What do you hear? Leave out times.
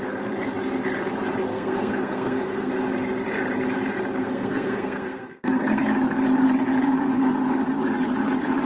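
Half-horsepower garbage disposals running and grinding a mix of food scraps, with tap water running into the sink.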